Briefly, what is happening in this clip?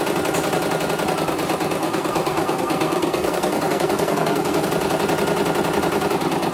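CNY E900 computerised embroidery machine stitching the next thread colour.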